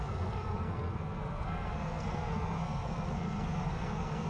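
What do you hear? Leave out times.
Steady wind roar on the camera microphone, mixed with the hum of a road bike's tyres on asphalt, while descending at speed.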